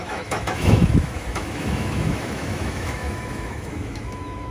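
Jeep Wrangler TJ engine being cranked and started, loudest about a second in, then running steadily. It is a hard start caused by low fuel pressure.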